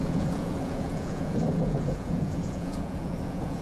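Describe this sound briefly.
Interior noise of a Class 156 diesel multiple unit running into a station: a steady underfloor diesel engine drone with wheel and track rumble.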